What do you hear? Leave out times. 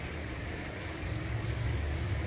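Steady outdoor street ambience with road traffic noise and a low rumble.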